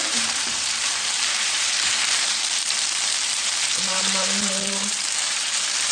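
Linguine and diced pancetta sizzling steadily in a hot frying pan while being stirred through with a wooden spoon.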